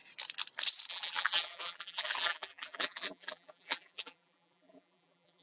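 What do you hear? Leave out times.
A pack of Upper Deck Artifacts hockey cards being shuffled and slid against each other by hand: a quick crackly rustle of card stock rubbing on card stock.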